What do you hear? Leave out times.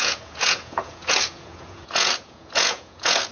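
Hand ratchet wrench driving lag screws into a wooden boat's transom to fasten a steering pulley.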